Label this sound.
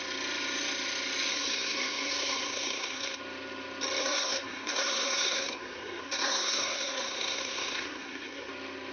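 wood lathe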